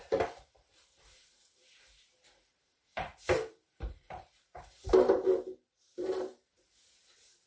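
A few sharp knocks from a small ball bouncing on the floor and being struck with a plastic toy cricket bat, the loudest a little past halfway through.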